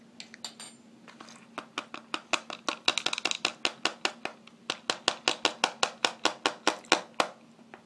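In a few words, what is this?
spoon scraping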